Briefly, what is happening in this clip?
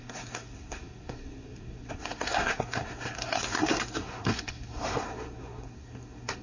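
Foil trading-card pack wrappers crinkling and tearing as packs are handled and ripped open, in scattered rustling bursts with a few sharp clicks.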